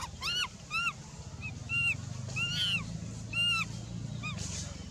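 A run of short, high-pitched animal calls, each rising then falling in pitch, about two a second, over a low steady hum.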